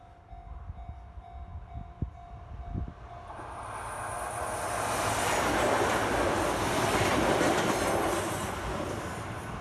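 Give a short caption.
Japanese level-crossing alarm ringing steadily while its lights flash.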